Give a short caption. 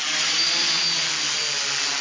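Quadcopter's electric motors and propellers buzzing loudly, their pitch sweeping up and down as the throttle changes. The sound cuts in suddenly at full loudness.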